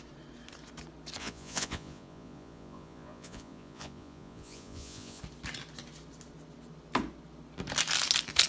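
Foil trading-card booster pack wrappers crinkling as several packs are picked up and handled. This is loud and continuous over the last two seconds, after a mostly quiet stretch with a few scattered clicks.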